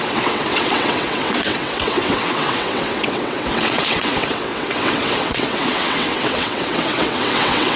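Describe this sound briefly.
Bamboo leaves and stems rustling.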